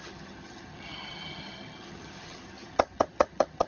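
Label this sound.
rotary switch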